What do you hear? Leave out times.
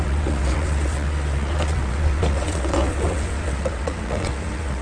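A cardboard box being opened by hand: a tuck flap pulled out and the lid lifted, with scattered light taps and scrapes of card. A steady low hum runs underneath.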